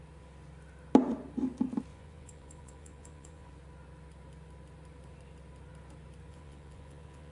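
Makeup tools handled on a wooden tabletop: a sharp knock about a second in, then three quicker lighter knocks, as a brush is put down and another picked up, followed by a few faint light ticks.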